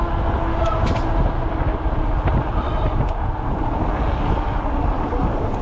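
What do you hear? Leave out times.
Steady low rumble of city traffic and wind noise heard while riding.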